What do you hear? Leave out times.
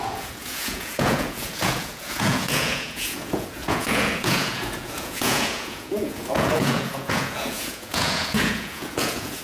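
Punches and kicks landing on hand-held Muay Thai pads.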